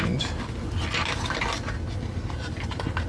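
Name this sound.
plastic toy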